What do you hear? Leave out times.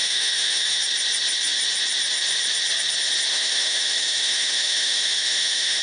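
Steady high-pitched insect chorus, several shrill tones layered over one another with a fine rapid pulsing in the highest one.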